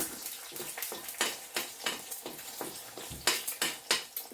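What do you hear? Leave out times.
Eggs frying in hot oil in a wok, a steady sizzle, with a metal spatula scraping and tapping against the wok many times.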